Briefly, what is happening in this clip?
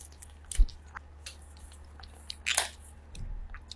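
Chewing and biting into peeled shellfish meat in garlic butter sauce, with many small mouth clicks and a few louder bursts.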